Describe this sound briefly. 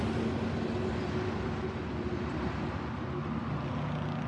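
Freight train's tank cars and covered hopper cars rolling past close by, steel wheels clattering over the rail.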